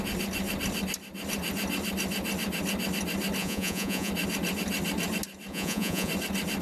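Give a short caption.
International Cub Lo-Boy 154 tractor's starter-generator cranking its four-cylinder engine in three long runs.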